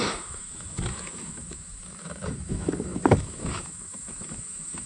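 A few short knocks and rustles of a kayak angler handling gear against the plastic hull of the kayak, loudest a little past the middle. Behind them is a steady high-pitched insect drone.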